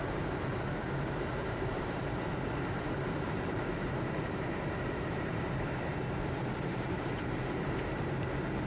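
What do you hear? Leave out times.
Steady road noise inside a 2010 Chevy Cobalt's cabin as it drives along a snow-covered highway: an even rumble of tyres and engine that stays level.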